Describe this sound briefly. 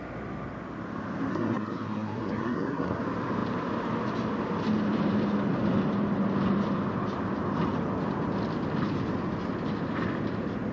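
Diesel semi trucks (tractor-trailers) driving past one after another: engines running and tyres rolling on the road, with the sound changing as each truck gives way to the next.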